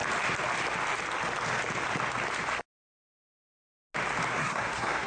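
Audience applauding. About two and a half seconds in, the sound drops out to dead silence for just over a second, then the applause resumes.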